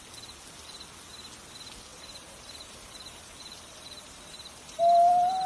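A wolf howling: one long, steady howl that starts suddenly about four and a half seconds in, rising slightly at first and then held. Before it, an insect chirps faintly in the background, a short pulsed call repeating about twice a second.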